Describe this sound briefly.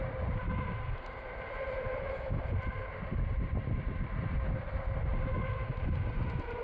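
Electric bike's hub motor whining under power.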